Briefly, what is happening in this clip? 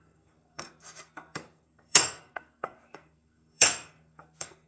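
Hammer striking a hoop driver to drive a steel band down onto the staves of a wooden bucket: a string of sharp, irregular metallic blows with a short ring.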